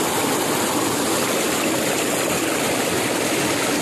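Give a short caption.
Small waterfall splashing into a rocky pool and the stream running on below it: a steady, even rush of water.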